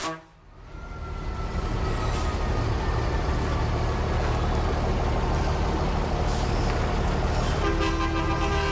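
Diesel truck engine rumbling steadily as a lowered Ford Cargo dump truck creeps along in low gear. About seven and a half seconds in, a truck air horn starts sounding and is held steadily.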